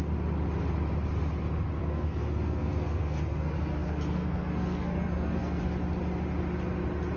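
Mobile diesel generator running at a steady speed with a loud, low drone and hum.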